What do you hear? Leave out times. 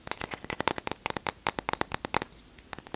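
Fingers tapping on a small souvenir surfboard.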